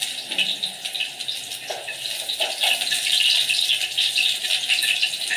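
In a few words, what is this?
frying oil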